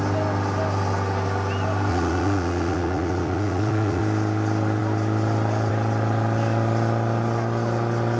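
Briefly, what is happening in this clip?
Off-road 4x4's engine held at steady, high revs under load as the vehicle crawls over the edge of a steep muddy bank.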